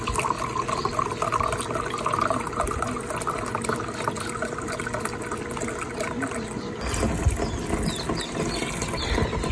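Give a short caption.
Mezcal poured from a bottle into a glass measuring jug, a steady trickle as the jug fills.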